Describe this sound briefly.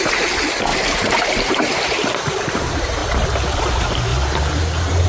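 A stream rushing steadily.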